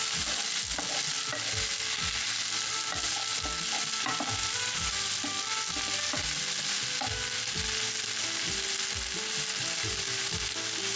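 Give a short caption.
Diced potatoes and onion sizzling in ghee in a frying pan while a wooden spatula stirs them and presses the larger pieces, with irregular knocks of the spatula against the pan over a steady sizzle.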